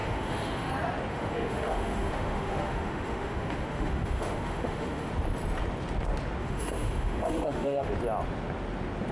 Nanzih - Metropolitan Park Station
Station exit, Traffic Noise, Sony ECM-MS907, Sony Hi-MD MZ-RH1
楠梓區 (Nanzih), 高雄市 (Kaohsiung City), 中華民國, March 2012